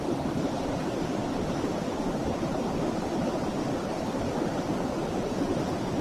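Steady rushing of a mountain river.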